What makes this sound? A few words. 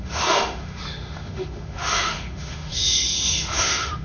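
breathing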